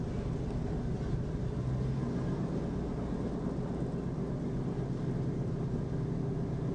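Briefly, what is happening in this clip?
Boeing B-17 bomber's Wright R-1820 Cyclone nine-cylinder radial engine running steadily just after start-up, a loud, even drone heard from inside the cockpit.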